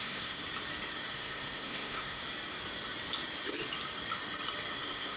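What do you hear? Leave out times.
Thin stream of water running from a mixer tap into a ceramic washbasin: a steady hiss.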